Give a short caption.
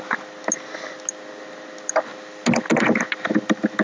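Typing on a computer keyboard: quick runs of key clicks in several bursts separated by short pauses.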